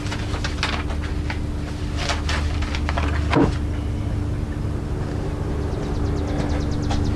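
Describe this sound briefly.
Hand tools being handled during a coil-pack refit.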